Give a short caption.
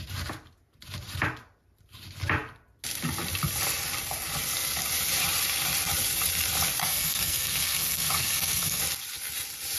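A spatula clicking and scraping in a frying pan of diced vegetables.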